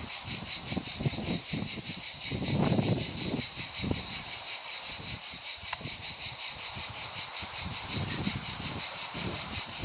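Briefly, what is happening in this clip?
Soft, uneven snuffles and rustles from 20-day-old Petit Basset Griffon Vendéen puppies stirring on a blanket as they wake, under a steady high hiss.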